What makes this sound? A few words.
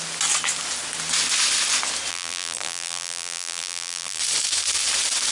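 campfire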